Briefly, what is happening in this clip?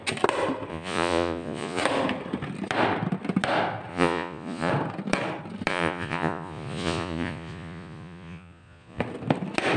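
Hands rubbing and squeezing latex balloons: a dense run of rubbery squeaks and scrapes.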